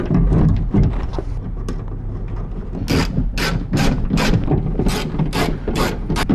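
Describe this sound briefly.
Hand tools on a car door.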